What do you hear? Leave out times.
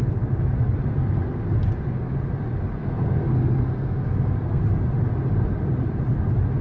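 Road and engine noise inside a moving car's cabin: a steady low drone with no sudden events.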